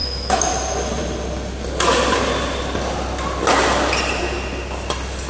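Badminton rackets striking a shuttlecock in a doubles rally, four sharp hits about a second and a half apart, with short high squeaks between them.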